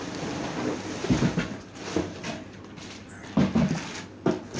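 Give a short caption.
Cardboard shipping box being opened by hand and a plastic-wrapped suitcase lifted out: rustling and scraping of cardboard flaps and plastic, with scattered knocks.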